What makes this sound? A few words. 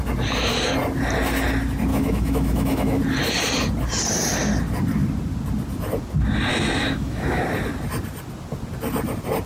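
pencil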